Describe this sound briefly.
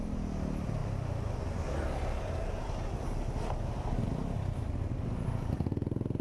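Hero Xpulse 200 motorcycle running steadily at road speed, with engine and road noise throughout. Other vehicles' horns honk over it.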